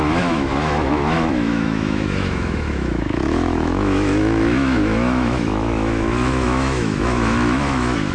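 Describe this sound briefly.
2023 Kawasaki KX250's four-stroke single-cylinder engine being ridden hard, its pitch rising and falling again and again as the rider accelerates and backs off the throttle.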